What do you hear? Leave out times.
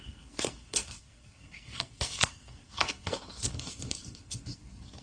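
Tarot cards being handled: picked up from a spread, stacked and laid down one at a time, giving a series of faint papery taps and rustles.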